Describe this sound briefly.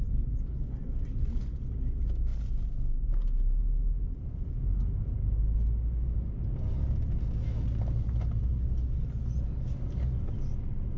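Double-decker coach's diesel engine running with a steady low rumble as the coach drives off, with a few short clicks and rattles over it.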